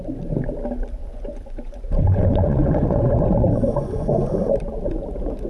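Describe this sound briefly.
Underwater breathing through a diving regulator.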